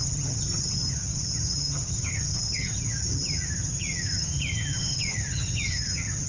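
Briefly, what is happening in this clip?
Insects trilling steadily in a continuous high, pulsing chorus, with birds calling over it.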